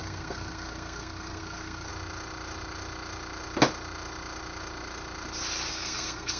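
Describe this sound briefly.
Steady machine hum with several fixed tones. Over it come a few sharp knocks of tools and parts set down on a wooden table.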